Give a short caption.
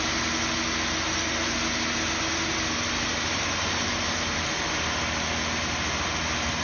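Squash harvester running, a loud, steady machinery drone from its drive and conveyors.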